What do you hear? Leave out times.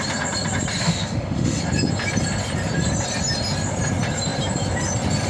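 Caterpillar crawler bulldozer at work pushing dirt: its diesel engine runs under load, and the steel tracks give a continuous high, wavering squeal.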